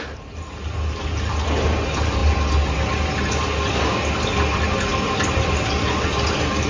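Toilet flushing: water rushing steadily, building up about a second in.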